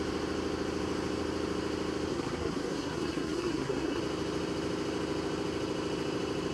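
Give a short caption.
EF64 electric locomotive standing with its auxiliary machinery humming steadily.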